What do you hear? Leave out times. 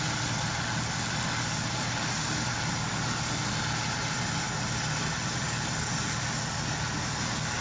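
Gleaner combine harvesting wheat.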